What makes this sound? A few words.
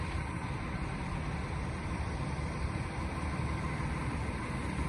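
fire truck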